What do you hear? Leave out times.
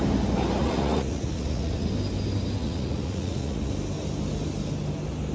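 Steady low mechanical hum and rumble of factory machinery, with a drone of a few low held tones.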